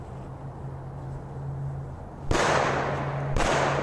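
Two sharp firecracker bangs about a second apart, a little past halfway through, each trailing off in an echo: a two-bang Korsar-4 firecracker going off.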